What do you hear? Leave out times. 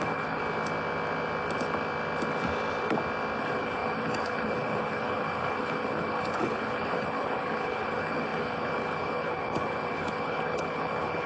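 ASUS X543UA laptop's CPU cooling fan running with a steady whine of several tones.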